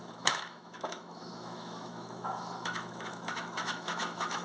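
Wet, sticky crackling and small clicks as fingers peel the membrane off a piece of raw beef liver, with a sharp tap about half a second in and another near the end.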